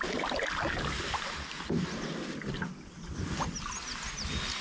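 Canoe being paddled on calm water: quiet paddle strokes and drips, with a couple of soft knocks, one of them about two seconds in.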